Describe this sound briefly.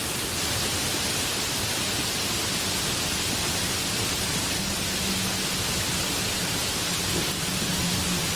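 Heavy rain pouring steadily onto banana leaves and trees, an even, unbroken hiss.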